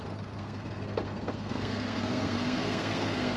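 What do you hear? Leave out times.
A 1997 Daihatsu Hijet kei truck's small three-cylinder engine pulling the truck up a hill. Its revs rise and fall, and it grows louder as the truck comes closer.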